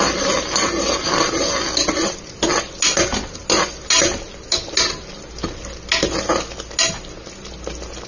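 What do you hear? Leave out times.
A metal ladle stirs onion-tomato masala frying in a pressure cooker, scraping and clinking against the pot.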